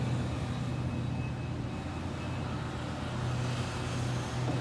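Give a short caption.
Liebherr R 976 crawler excavator working: its diesel engine runs with a steady low drone under hydraulic load as it swings and digs. A short hiss comes late on.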